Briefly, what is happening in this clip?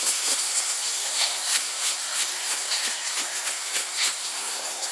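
A knife blade scrapes a wet hide in a run of short, repeated strokes, fleshing off membrane remnants before tanning.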